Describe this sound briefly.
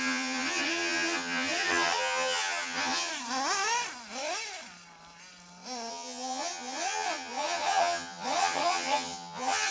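Hobao RC buggy's small nitro glow engine revving up and down over and over as it is driven. It drops back to a steady idle between bursts, and the sound breaks off abruptly a few times.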